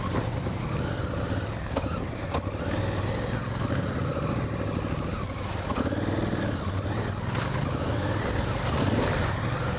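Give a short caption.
Honda Africa Twin's parallel-twin engine running at slow trail speed, its pitch rising and falling a few times as the throttle is opened and closed, with wind noise on the microphone and a few sharp knocks.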